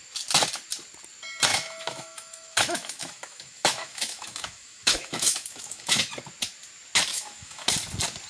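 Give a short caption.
Oil palm frond bases being chopped with a long-handled pruning chisel (dodos).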